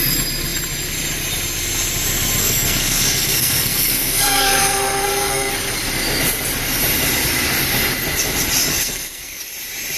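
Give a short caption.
CC206 diesel-electric locomotive hauling a passenger train around a sharp curve.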